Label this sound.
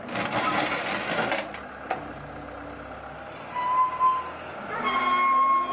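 track loader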